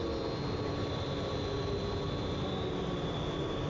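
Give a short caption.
Inside a 2003 New Flyer DE40LF diesel-electric hybrid bus under way: the Cummins ISB six-cylinder diesel and Allison EP40 hybrid drive running, with a steady low rumble and a whine that rises and falls in pitch several times as the bus speeds up and slows.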